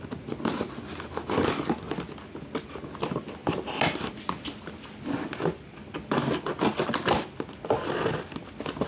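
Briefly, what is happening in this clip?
A plastic courier parcel being cut and opened by hand: irregular crinkling, rustling and crackling of the plastic wrapping, with sharp clicks throughout.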